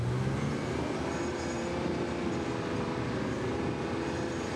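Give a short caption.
Single-seat rock buggy's engine revving in repeated surges, its pitch climbing and falling back over and over as it crawls up rock ledges.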